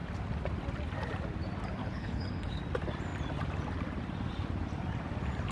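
A river launch's diesel engine running steadily, a low drone under the rush of river water and wind on the microphone.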